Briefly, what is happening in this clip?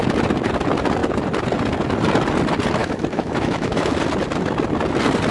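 Bass boat running at speed across a lake: steady wind rushing over the microphone, with the boat's motor and water noise underneath.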